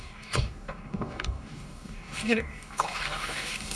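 A hooked bass splashing at the surface beside an aluminium jon boat as it is played and landed, with several sharp knocks.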